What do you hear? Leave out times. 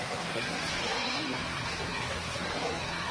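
Pickup truck engines idling in a truck pull staging lane, with people talking.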